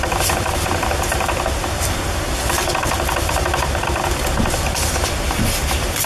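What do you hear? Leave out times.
Pokémon trading cards being handled and flicked through by hand: a soft run of small clicks and rustles.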